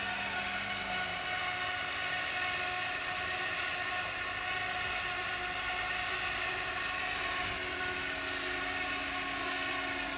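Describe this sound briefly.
Radio-controlled model helicopter flying aerobatic manoeuvres, its rotor and drive making a steady multi-toned whine.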